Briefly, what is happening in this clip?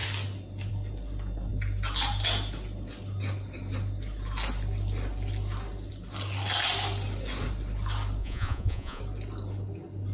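Close-up eating sounds: prawn crackers bitten and chewed, with irregular crisp crunches and mouth noises.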